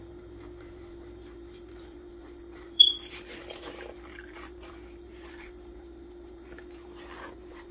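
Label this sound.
scrubbing brush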